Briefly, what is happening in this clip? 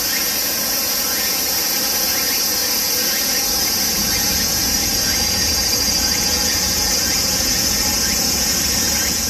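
Cicadas singing in a steady, high-pitched chorus.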